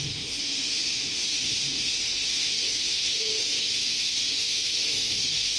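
Steady, high, hiss-like drone of an insect chorus in the field.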